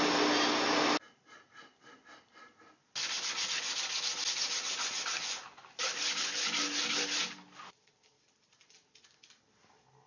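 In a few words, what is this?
cordless drill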